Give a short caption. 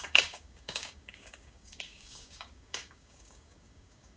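Hands working slime, giving scattered sharp clicks and pops.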